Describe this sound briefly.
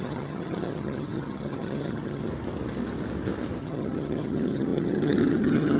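City street traffic.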